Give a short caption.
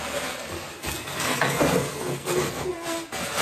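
Groceries being handled and put away in a fridge: plastic bags and packaging rustling.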